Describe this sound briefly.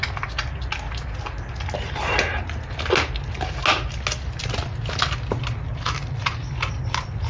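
Doberman chewing and gnawing a raw pork bone with meat on it: irregular wet crunching and cracking. A few sharper snaps stand out.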